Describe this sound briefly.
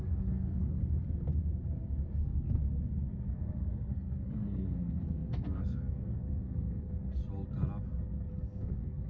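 Diesel engine of a Mercedes-Benz Actros concrete mixer truck, heard from inside the cab while driving through city streets: a steady low drone.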